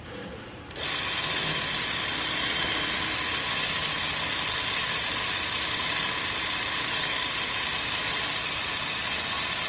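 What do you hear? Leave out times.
ZOYER ZY20U43 industrial zigzag lockstitch sewing machine.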